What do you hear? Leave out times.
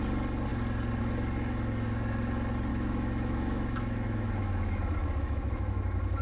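Can-Am Outlander 570 ATV's V-twin engine running steadily at trail-riding speed.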